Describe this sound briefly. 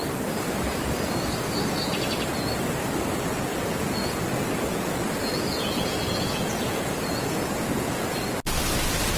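Steady rush of churning water.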